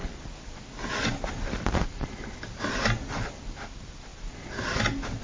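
Pencil ruled along a metal try square across a plywood board: several faint, short scratching strokes, one about every second, as the kerf cut lines are marked.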